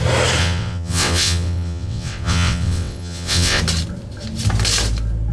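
Small paper cue cards being flipped through by hand: a longer rustle near the start, then several short papery flicks as each card is moved to the back of the stack.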